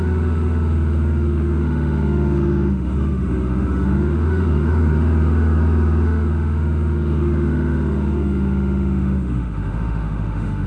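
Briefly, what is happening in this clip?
A car's engine and exhaust running while driving.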